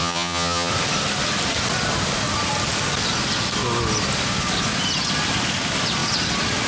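Outdoor ambience: a steady low rumble with a faint insect-like buzz and a few faint short chirps. Footsteps on dry sandy ground start just before the end.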